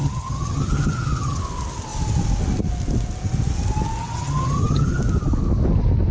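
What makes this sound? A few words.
siren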